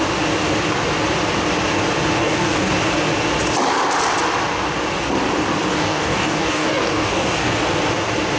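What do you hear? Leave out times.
Steady loud hum of the blower that keeps an air-supported tennis dome inflated.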